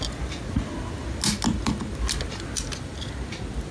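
Plastic box cutter working on the seal of a cardboard earbuds box: a handful of short, sharp clicks and snips, the loudest about one and a half seconds in.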